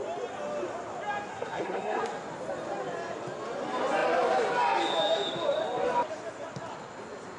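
Indistinct voices calling and shouting across a football pitch during play, growing louder about four seconds in, then dropping back after about six seconds.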